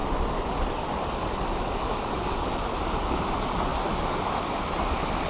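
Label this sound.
waterfall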